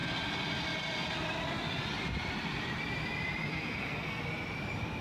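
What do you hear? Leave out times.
Third-generation Athens Metro train pulling out of an underground station, its traction motors whining up in pitch as it gathers speed over a steady running rumble. The sound fades slowly as it recedes into the tunnel.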